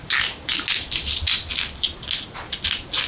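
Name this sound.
kittens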